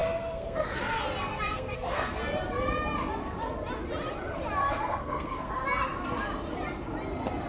Court-St.-Étienne, Belgique - Wisterzée school
Children playing in the Wisterzée school.